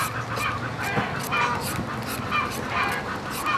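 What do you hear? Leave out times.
Knife shaving the skin off a wax gourd in quick, irregular scraping strokes, with poultry calling in the background.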